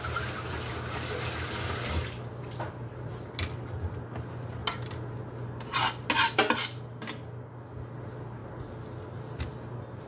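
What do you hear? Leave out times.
Knife chopping on a plastic cutting board.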